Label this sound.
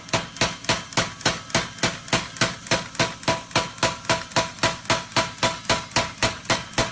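power hammer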